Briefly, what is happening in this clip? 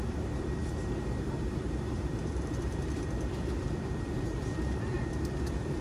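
Steady cabin drone inside an Airbus A320-214, from its CFM56-5B turbofan engines and the airflow over the fuselage, with a faint steady whine above it.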